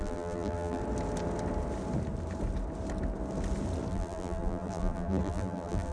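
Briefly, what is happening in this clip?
Car cabin noise while driving.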